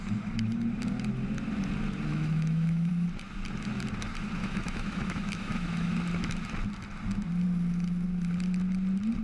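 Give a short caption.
Drift car's engine heard onboard, repeatedly revving up and easing off through the corners, with a steady rush of noise over it.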